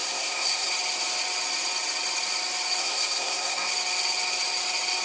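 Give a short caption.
Band saw running steadily as small wooden pieces are pushed through its blade, a constant whine with hiss from the cut.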